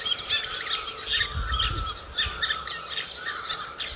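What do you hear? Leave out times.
Dense, continuous chirping and twittering of small birds.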